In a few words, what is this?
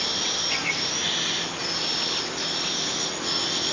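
insect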